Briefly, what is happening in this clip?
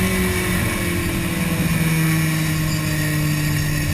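Ford Mk2 Escort's 2-litre Pinto four-cylinder engine under hard acceleration, heard from inside the stripped race cabin.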